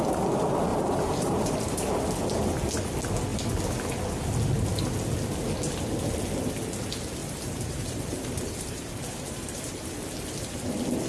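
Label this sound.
thunderstorm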